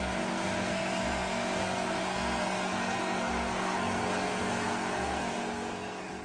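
Industrial wood-turning machine running, its cutters shaping a spinning log into a round: a loud, steady mechanical drone with an uneven low throb. It fades near the end and then cuts off.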